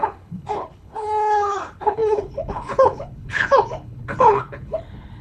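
A young child's high-pitched wordless cries: a string of short calls with one longer, drawn-out call about a second in.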